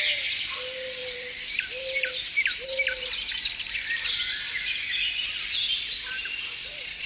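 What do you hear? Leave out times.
A chorus of many songbirds singing together: a dense, continuous mix of high chirps and trills.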